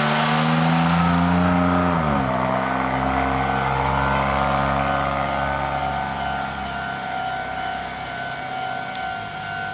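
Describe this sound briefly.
Railway level-crossing warning bell ringing in a steady, evenly repeating two-tone ding.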